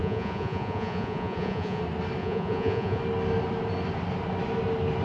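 Siemens Inspiro metro train running between stations, heard from inside the carriage: steady rumble of wheels on the track with a steady traction-motor whine.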